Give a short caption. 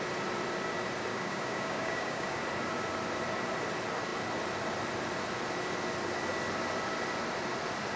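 Steady hum and rush of air-handling in a large aircraft hangar, even throughout, with a few faint steady tones running through it.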